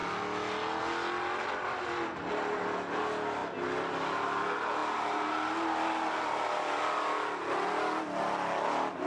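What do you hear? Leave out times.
Lifted Chevrolet pickup on big tractor tires running hard through a mud pit, its engine revving high and unsteady as the tires churn and throw mud and water.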